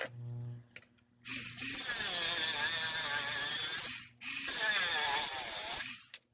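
Homemade sander built from a fan motor, its sanding wheel grinding the edge of a plastic fan part in three long stretches, the pitch wavering as the piece is pressed on. A click and a short low hum come just before the first.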